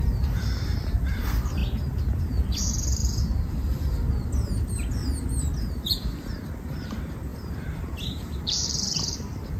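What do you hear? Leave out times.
Wild birds chirping and calling.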